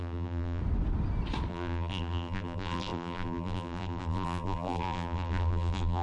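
Tennis ball being struck by rackets and bouncing on a hard court during a doubles point: a series of sharp pops, several of them, starting about one and a half seconds in.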